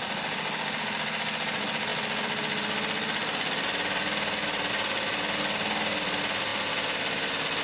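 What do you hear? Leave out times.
Chaika-2 sewing machine running fast on its electric motor.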